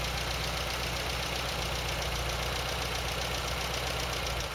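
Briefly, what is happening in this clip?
MGB four-cylinder engine on twin SU carburettors idling steadily while the carburettor mixture is adjusted. The idle note shifts slightly a few times as the mixture is changed.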